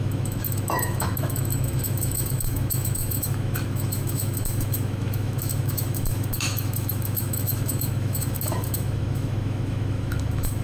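Spoon stirring a wheat-flour and water paste in a small glass bowl, with irregular clinks and taps of the spoon against the glass, over a steady low hum.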